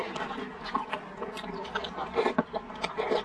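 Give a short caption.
Close-miked eating of soft rice noodle rolls in chili sauce: wet chewing, slurping and lip smacks, coming as many irregular short clicks and pops.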